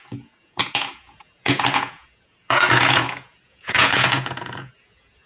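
Five sharp clattering knocks about a second apart, each ringing briefly: art supplies (pens, pencils and a plastic watercolour palette) being set down one after another on a wooden tabletop.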